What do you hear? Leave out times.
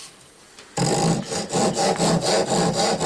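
Japanese pull saw cutting by hand through a small walnut block: a few short starting strokes.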